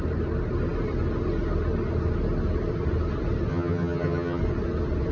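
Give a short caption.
A river ferry's engine running steadily while the boat is underway: a constant low rumble.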